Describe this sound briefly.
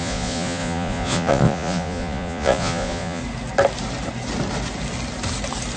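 Hands rummaging through crinkle-cut paper shred packing filler in a cardboard box.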